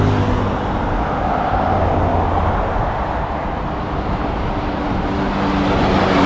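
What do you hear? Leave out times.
Road traffic going by in a steady stream.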